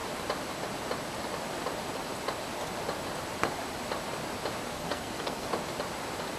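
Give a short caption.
Rain falling steadily.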